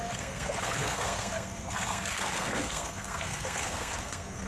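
People wading through shin-deep floodwater, their boots splashing and sloshing irregularly with each step.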